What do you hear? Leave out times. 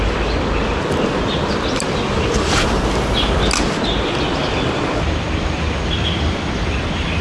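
Small stream running, a steady rushing of water.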